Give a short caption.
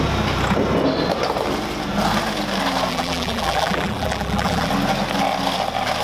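Forklift engine running as it drags a Sherman tank track across concrete on a strap, with the track links clanking and knocking throughout.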